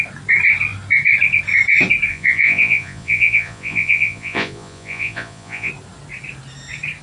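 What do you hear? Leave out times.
Female quail calling.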